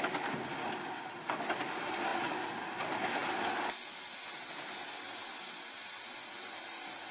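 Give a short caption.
Steady, loud hiss from a stopped Autocar WXLL / Labrie Automizer garbage truck.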